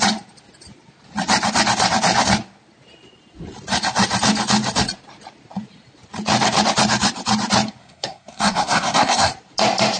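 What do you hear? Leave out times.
Ginger root rubbed against a small stainless-steel hand grater.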